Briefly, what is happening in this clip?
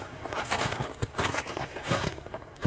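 Footsteps: a string of irregular soft steps and rustles.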